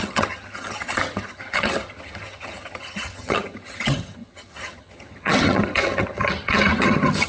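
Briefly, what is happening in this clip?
A deck of tarot cards being shuffled by hand: quick runs of soft clicks and flicks in bursts, with short pauses between them.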